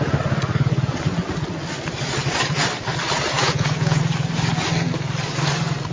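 Low, steady hum of a small engine running, with brief rustling scrapes about two and a half seconds in and again near the end.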